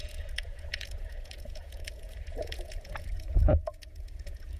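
Underwater sound picked up by a camera in the sea: a steady low rumble of moving water with a scatter of crackling clicks, and one loud low thump about three and a half seconds in.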